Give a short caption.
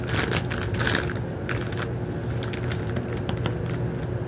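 Plastic wrappers of packaged popcorn balls crinkling in irregular bursts as they are handled and shifted, over a steady background hum.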